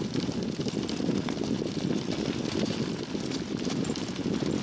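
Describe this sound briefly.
Sacco dog wagon rolling fast over a dirt and gravel track: a steady low rumble from the wheels with a constant patter of small clicks and rattles.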